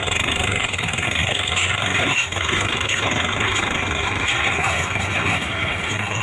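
Swaraj 744 FE tractor's three-cylinder diesel engine running steadily under load as it pulls an overloaded trolley of earth, the sound briefly dipping about two seconds in.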